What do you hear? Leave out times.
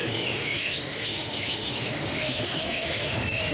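A crowd of young domestic canaries in packed cages chirping and twittering without a break: a dense chorus of short high calls.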